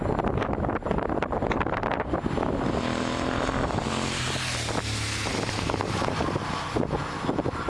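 2006 Triumph Scrambler's 865 cc parallel-twin engine, breathing through Norman Hyde Togas exhaust pipes, as the motorcycle rides past: the exhaust note comes up about three seconds in, is loudest in the middle and drops in pitch as the bike goes by, then fades. Heavy wind buffeting on the microphone throughout.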